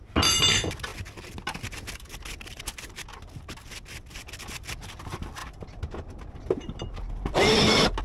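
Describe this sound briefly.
Intermittent scraping and scratching of a hand tool on brick and mortar, as loose mortar is cleared from a hole in brickwork.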